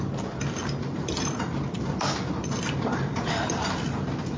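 Metal fork clinking and scraping against a ceramic plate while eating noodles: a few light clinks, with one sharper clink a little past two seconds in.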